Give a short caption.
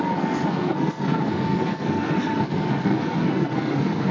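Steady cabin noise of an airliner in flight, heard from inside by the window: an even rush of air and engine noise with a steady high whine running through it.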